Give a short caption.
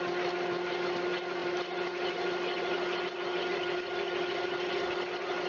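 CNC vertical hydraulic lathe running and machining a steel end-plate flange.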